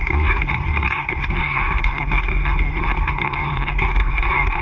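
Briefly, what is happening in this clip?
ATV engine running under throttle on a rough trail, with knocks and rattles over bumps and splashing as it drives through mud and standing water.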